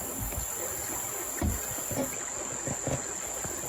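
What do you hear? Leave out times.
Steady high-pitched insect chorus, a single unbroken tone.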